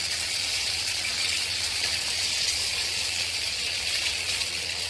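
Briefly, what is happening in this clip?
Beef, potato and tomato pieces sizzling in a nonstick frying pan on a gas stove.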